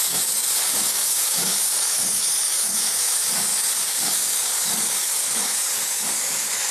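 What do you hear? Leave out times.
Double-headed LMS steam locomotives, a Black Five and a Jubilee, passing slowly.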